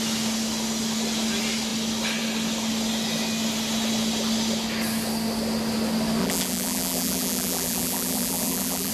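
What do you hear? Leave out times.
Paper-pulp moulding production line running.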